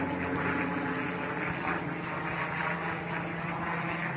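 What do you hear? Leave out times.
Low-flying airplane's engines droning overhead, a steady hum that slowly fades as the plane moves away.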